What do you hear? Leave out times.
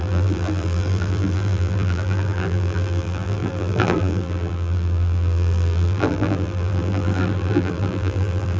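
Komatsu PC210 hydraulic excavator's diesel engine running steadily under digging load, with sharp knocks now and then from the bucket and arm as it works the sand.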